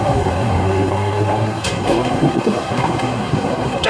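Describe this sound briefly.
Motorcycle riding along a road: steady engine hum mixed with wind and road noise.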